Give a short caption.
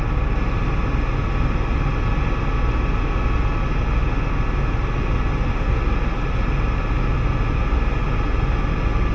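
Helicopter in flight heard from inside its cabin: a steady engine whine over a low, pulsing rotor rumble and constant rushing noise.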